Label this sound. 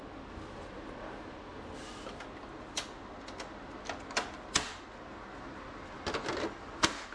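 power tool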